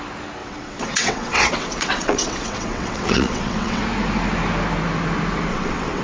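A dog shakes and chews a plush toy, with a quick run of sharp clicks and clinks from about half a second in. A steady low hum follows.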